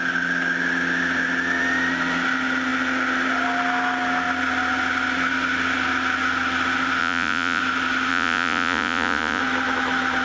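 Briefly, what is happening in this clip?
Super Decathlon aerobatic plane's four-cylinder Lycoming engine and propeller running steadily in flight, heard close up from the wing with wind rush. The engine's pitch wavers slightly now and then.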